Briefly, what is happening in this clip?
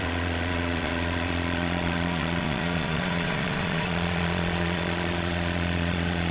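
Single-engine light aircraft's piston engine and propeller droning steadily, heard inside the cockpit during flight.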